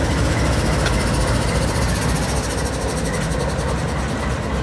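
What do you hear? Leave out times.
Diesel freight train moving along the track: a steady, loud low rumble of locomotive and rolling railcars.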